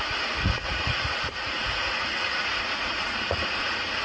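Steady background hiss, with a few low handling bumps in the first second and a single short clink about three and a half seconds in, as of a utensil touching crockery.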